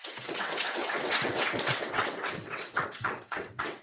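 Audience applauding: many hands clapping together in a dense patter that starts at once and thins to scattered claps near the end.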